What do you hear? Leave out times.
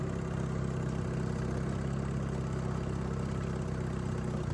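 Detroit Diesel 2-71 two-cylinder two-stroke diesel in an Allis-Chalmers HD5 bulldozer, running steadily under load.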